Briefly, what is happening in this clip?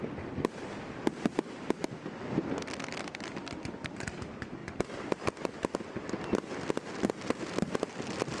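Fireworks display going off.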